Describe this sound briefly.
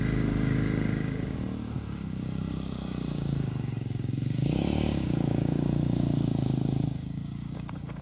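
A few knocks and clicks as a dirt bike is handled.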